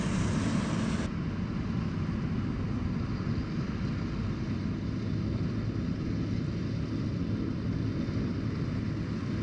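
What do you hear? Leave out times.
Claas Lexion combine harvester running under load while cutting oilseed rape: a steady engine and machinery drone.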